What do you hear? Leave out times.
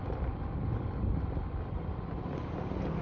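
A vehicle driving along a concrete road: the engine runs steadily under tyre and road noise, with a few short knocks from bumps.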